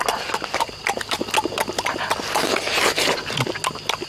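Close-up eating sounds of people chewing roasted goose with their mouths open: a quick, irregular run of wet smacks and clicks.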